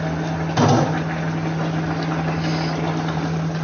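A pot of cauliflower and potato curry simmering on an electric stove under a steady low hum, with one short clatter about a second in.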